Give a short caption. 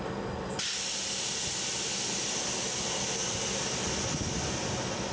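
Plasser & Theurer 08-4x4/4S-RT switch and crossing tamper running slowly in along the track under diesel power.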